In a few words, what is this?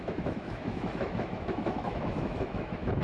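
train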